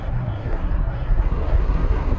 Crossland Rd, Reading, UK - Reading Quaker Meeting House Graveyard
A ten minute meditation in the graveyard behind the Quaker Meeting House in Reading. (Sennheiser 8020s spaced pair with SD MixPre6)
8 November 2017, 12:40